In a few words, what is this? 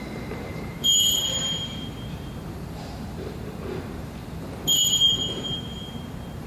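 chime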